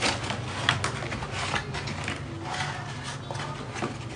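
Moulded pulp and cardboard packaging rustling and scraping as it is handled, with scattered light knocks and clicks.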